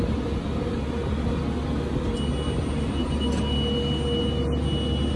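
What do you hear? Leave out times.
New Holland T5060 tractor running steadily from inside the cab while pulling a round baler.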